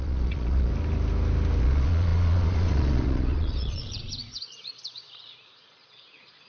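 Side-by-side utility vehicle's engine running as it drives up close, growing louder, then cutting off abruptly about four seconds in. Birds chirp and sing through the rest.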